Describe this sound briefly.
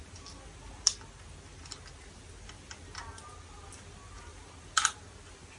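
Small plastic clicks and taps of a memory card being fitted into the card slot of a Zoom F1-LP recorder.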